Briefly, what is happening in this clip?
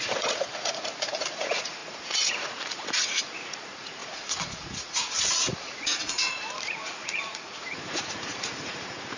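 Metal panels of a folding Fire Maple wood-burning camp stove clinking and clacking as they are handled, unfolded and slotted together.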